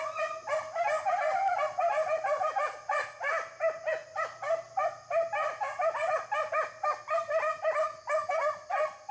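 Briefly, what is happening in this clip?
Beagle hounds baying in chorus, rapid overlapping cries as they run a rabbit's scent trail through brush.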